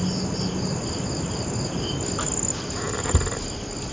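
Crickets chirping in a steady, high, pulsing trill. A single knock sounds about three seconds in.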